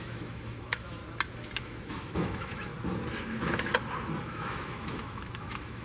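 Metal hand tools clinking: a long-shank cylinder head bolt bit and its bar being lifted off a head bolt and handled over the engine. A few separate sharp clicks and taps over a low steady hum.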